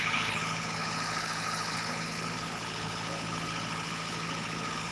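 Mitsubishi 4DR5 four-cylinder diesel engine of an outrigger bangka running steadily with the boat under way.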